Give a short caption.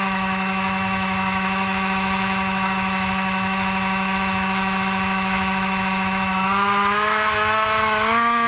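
Electric motor and propeller of an AXN Floater Jet RC plane, heard from a camera mounted on the plane.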